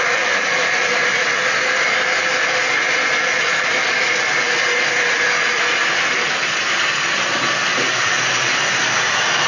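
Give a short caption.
Model train running round the layout: a tank locomotive's electric motor whirring and a long rake of open wagons rattling over the track.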